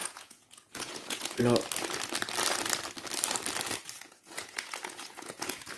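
Clear plastic bag of puzzle pieces crinkling steadily as it is grabbed and lifted out of a box, starting about half a second in.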